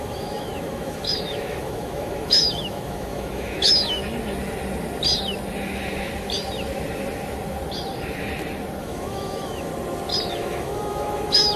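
A songbird giving short, sharp, high chirps over and over, roughly one every second or so, over a steady hiss of falling rain.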